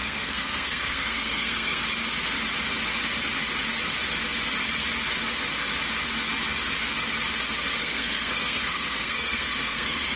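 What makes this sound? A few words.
bead milling machine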